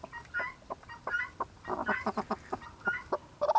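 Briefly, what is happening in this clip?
Broody hen giving repeated buzzy, pulsed growls and clucks as she is lifted off her clutch of hatching guinea fowl eggs, the protest of a sitting hen disturbed on her nest.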